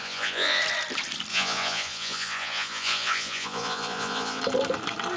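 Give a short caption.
Water running and splashing steadily, starting suddenly.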